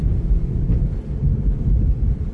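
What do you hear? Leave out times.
Car driving along a wet mountain road: a steady low rumble of road and engine noise.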